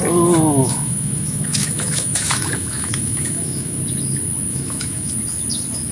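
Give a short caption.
Steady outdoor lakeside ambience with a low, even rumble and a continuous high hiss.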